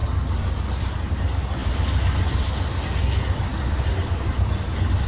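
Steady low rumble of a CN freight train of tank cars rolling past, mixed with heavy weather noise on the microphone.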